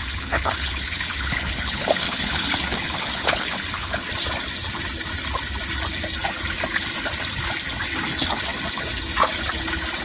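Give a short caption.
Water jetting from a garden hose and running across a flooded wooden deck, a steady trickling hiss, with ducks splashing and dabbling in the shallow water.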